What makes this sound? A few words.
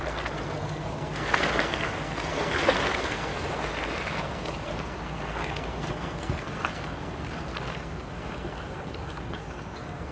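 boat engine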